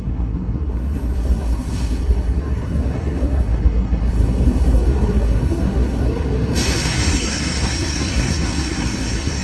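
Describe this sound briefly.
Norfolk Southern freight train passing close by: the diesel locomotives' heavy low rumble.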